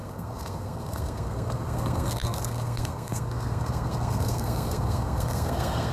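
Preformed splice-shunt rods being split and worked around a stranded conductor by gloved hands: low rustling and handling noise, with two sharp clicks about two and a half and three seconds in, over a steady low hum.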